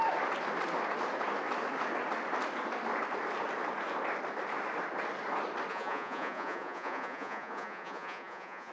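Audience applauding: a room full of people clapping steadily, fading out over the last few seconds.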